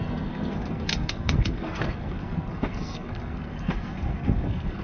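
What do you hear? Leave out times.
Wind on the microphone aboard a small fishing boat, over a low steady rumble.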